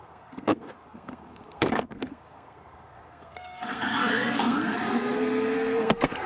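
Sharp knocks, then, about halfway through, the small electric motor and drivetrain of a WLtoys K989 RC car whine up in pitch as it accelerates away. The whine is heard close-up through the camera mounted on the car, with clicks and rattles over it near the end.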